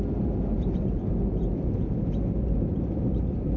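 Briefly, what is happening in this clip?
Cabin noise of an Airbus A320-200 on its landing roll: a steady, loud roar of engines, airflow and wheels on the runway, with faint engine tones slowly falling in pitch as the jet slows.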